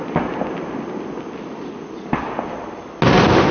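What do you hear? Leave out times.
Aerial fireworks shells bursting overhead: a string of about ten booms at uneven spacing, each trailing off in a rolling echo.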